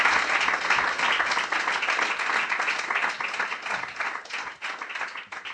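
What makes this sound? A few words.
audience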